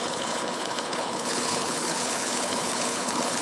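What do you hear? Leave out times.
Stick (MMA) welding arc burning a 2.5 mm Böhler Fox CN 23/12-A (309L rutile-coated chrome-nickel) electrode at about 80 amps, running steadily. It is a continuous, even sizzle whose brightness steps up and down a few times.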